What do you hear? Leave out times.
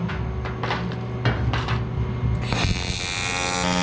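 AC TIG welding arc buzzing steadily while aluminum radiator tanks and fittings are welded.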